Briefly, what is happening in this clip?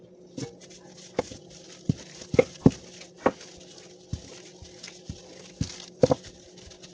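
Rolling pin knocking and tapping on the table as bread dough is rolled out.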